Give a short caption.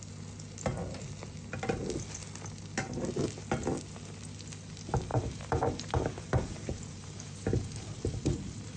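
Egg omelette frying gently in a non-stick pan.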